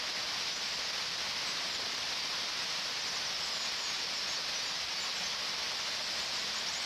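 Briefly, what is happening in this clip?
Steady outdoor background hiss with a few short, high bird calls.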